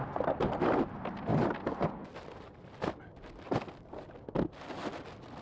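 Full black plastic trash bags crinkling as they are handled and tossed into a pickup truck bed, with several sharp knocks and thumps as they land and as the worker moves about.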